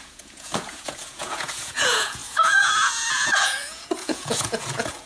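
A woman making wordless excited sounds, high squeals and breathy gasps with the pitch sliding up and down, about halfway through. Around them come a few clicks and rustles from opening a cardboard box.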